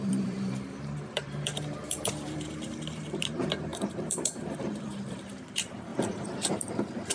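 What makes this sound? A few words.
power tool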